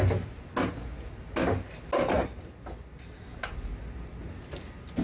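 Long-handled deck brush working deck cleaner across a boat's gelcoat deck: a handful of short, uneven scrubbing strokes and knocks, the loudest about two seconds in, then fainter ones.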